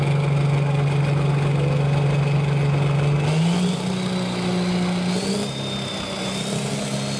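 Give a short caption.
Case IH Magnum super stock pulling tractor's diesel engine running flat out under load as it pulls the sled.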